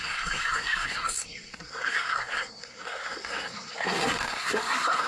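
A hooked peacock bass being fought on the line: splashing and reel noise, with a louder stretch of splashing about three and a half seconds in.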